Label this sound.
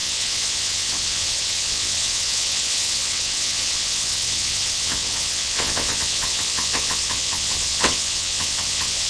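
frying oil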